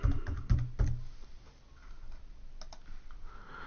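Typing on a computer keyboard: a quick run of keystrokes in the first second or so, then two more faint clicks about three seconds in.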